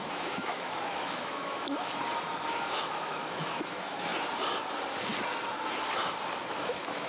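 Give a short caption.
Steady, dense gym room noise, with scattered faint clicks.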